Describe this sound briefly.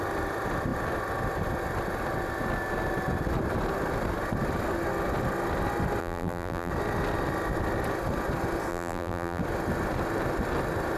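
Yamaha DragStar Classic's V-twin engine running at a steady cruising speed, heard with road and wind noise from the moving motorcycle.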